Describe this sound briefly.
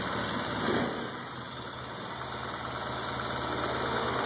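Polaris ATV engine running under way, its note rising and falling as it rides and slows.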